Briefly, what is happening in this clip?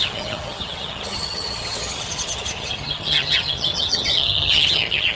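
Birds chirping over a steady outdoor background hush.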